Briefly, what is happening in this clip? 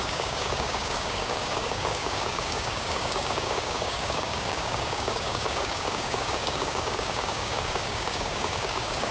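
Steady rain falling, an even hiss of many small drop ticks that doesn't change in level.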